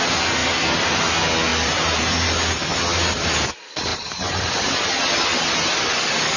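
Angle grinder with a thin cut-off disc cutting through stainless steel plate: a steady harsh grinding over the motor's hum. The sound drops out briefly about four seconds in, then the cutting resumes.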